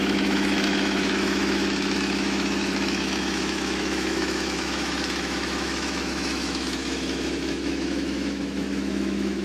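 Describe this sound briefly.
OMC 3.0 four-cylinder sterndrive engine running steadily.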